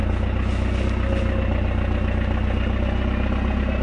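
Off-road 4x4's engine running steadily at low revs as the vehicle crawls up out of a water-filled mud ditch.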